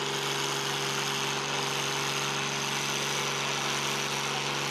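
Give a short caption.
Oliver tractor engine pulling a tractor-pull sled under load, held at one steady high speed.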